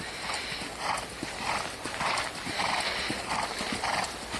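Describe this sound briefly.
Horse cantering on sand arena footing.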